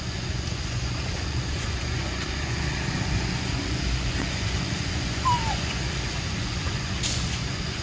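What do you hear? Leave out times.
Steady low outdoor rumble.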